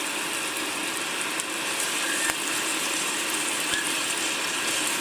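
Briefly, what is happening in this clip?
Hot oil sizzling and crackling steadily in a stainless steel pot as raw turkey leg pieces fry with onions and garlic, with a few sharp knocks as the meat is put in and turned with a wooden spatula.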